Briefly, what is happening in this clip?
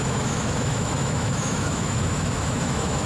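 Steady outdoor background noise: a low rumble with a thin, steady high-pitched whine above it, and no distinct events.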